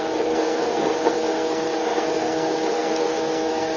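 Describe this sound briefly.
Robinson R22 helicopter in cruise flight: its engine and rotor make a steady drone, a hum of several fixed tones over a hiss that holds unchanged throughout.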